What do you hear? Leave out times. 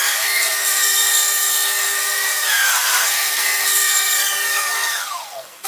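Domino-style plunge mortise joiner cutting into pine.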